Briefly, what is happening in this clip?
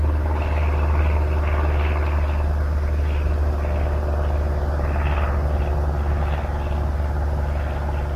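An engine drones steadily over a low rumble, its pitch drifting slowly up and down.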